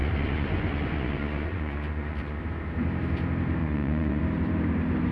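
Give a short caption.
The Scania DC9 270 hp five-cylinder diesel of a Scania K270UB bus, heard from inside the bus while it drives.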